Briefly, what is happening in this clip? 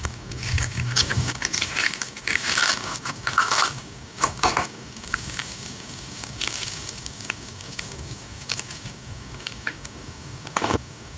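Hands handling plastic slime containers and a piping bag.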